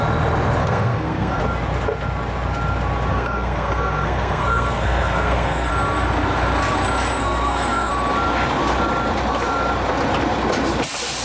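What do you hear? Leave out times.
Fire engine's engine running low while its backup alarm repeats short beeps, alternating high and low, as the truck reverses.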